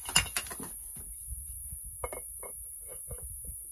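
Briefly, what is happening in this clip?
A series of light clinks and knocks.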